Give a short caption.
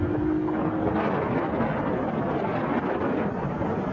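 Several small motorcycles riding together, their engines running steadily, with wind buffeting the microphone.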